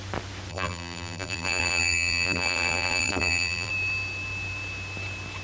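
Hand-cranked magneto wall telephone's bell ringing in two short bursts as the crank is turned to call the operator, the ring dying away afterwards. A few soft knocks come before it.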